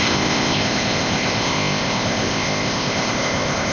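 Mountain stream water rushing steadily, a continuous even roar with no breaks.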